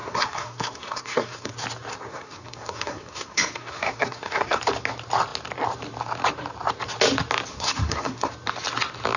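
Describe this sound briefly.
Shipping envelope being handled and picked open by hand: irregular crinkling and scratching of the packaging with many sharp little clicks.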